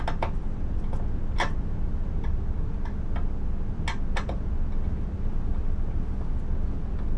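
A steady low hum with a scattered series of short, light clicks and taps, most of them in the first half.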